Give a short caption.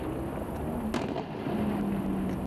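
Fireworks display: aerial shells launching and bursting with sharp bangs scattered irregularly throughout, over a steady background murmur.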